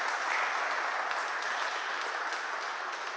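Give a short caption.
Audience applauding steadily, a dense patter of many hands clapping in a hall.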